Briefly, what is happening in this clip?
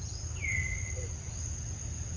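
Steady high-pitched drone of insects.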